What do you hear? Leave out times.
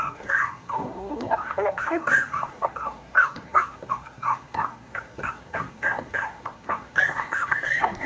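A litter of young Cavalier King Charles Spaniel puppies whimpering and squeaking: many short, high calls in quick runs, overlapping as several pups cry at once.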